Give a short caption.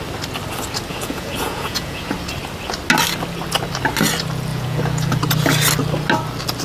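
People chewing and eating plates of stir-fried beef pho noodles.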